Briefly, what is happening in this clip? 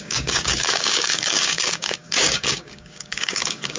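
A foil hockey card pack being torn open by hand.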